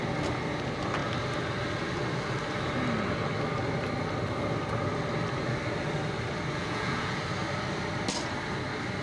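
Propane burner under a Loco Cookers crawfish boiler running steadily, with the seasoned water at a rolling boil. A single sharp clack a little over seven and a half seconds in.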